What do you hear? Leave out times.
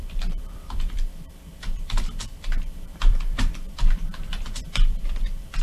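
Typing on a computer keyboard.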